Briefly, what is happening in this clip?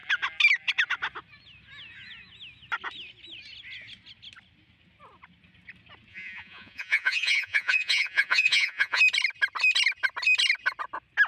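White female francolin (teetar) calling in four long bouts of rapid, harsh, repeated notes, with short pauses between bouts.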